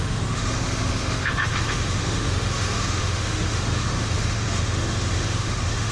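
Outboard motor running steadily as the boat moves, a low drone under a hiss of wind and water. About one and a half seconds in comes a brief quick run of clicks.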